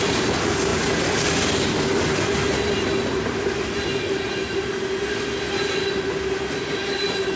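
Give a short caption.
Diesel-hauled freight train passing close by.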